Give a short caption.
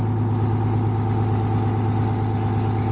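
Straight-piped Detroit Diesel two-stroke V6 of a Pirsch fire engine running.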